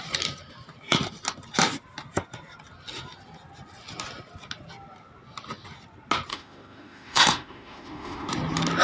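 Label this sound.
bubble wrap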